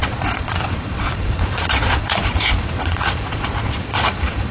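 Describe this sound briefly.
A sheet of origami paper being folded and creased by hand: faint rustling and crinkling with scattered sharp crackles.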